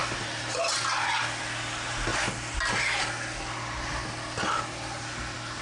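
Slotted metal spoon stirring and scraping pieces of curry chicken around a metal pot, in four strokes, the loudest near the start. A low sizzle from the pot runs underneath.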